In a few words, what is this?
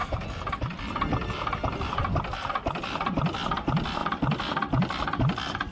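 stationary engine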